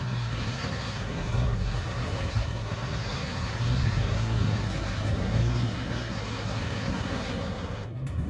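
An off-road 4x4's engine running under throttle as it works through a muddy trail obstacle, with a loud, even rushing noise over it that cuts off abruptly near the end.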